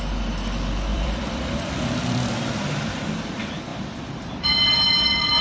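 Road traffic beside street-running tram tracks, with a low rumble from a heavy lorry passing early on while a CAF Urbos tram approaches. About four and a half seconds in, a steady high tone rings for about a second.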